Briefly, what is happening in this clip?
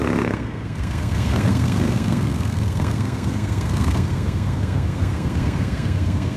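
A convoy of motorcycles, mostly cruisers, riding past one after another with a steady deep engine rumble.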